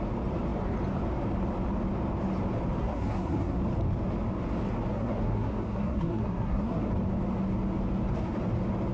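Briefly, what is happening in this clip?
Moving car on a highway: a steady engine drone with a low hum over constant road noise.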